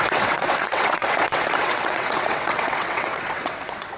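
Audience applause, with one pair of hands close by clapping loudly about three times a second through the first second and a half; the applause then thins and dies away near the end.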